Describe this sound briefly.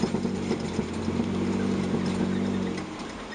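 Toyota Land Cruiser Prado 150 rally car heard from inside its cabin, driving hard over a rough muddy track.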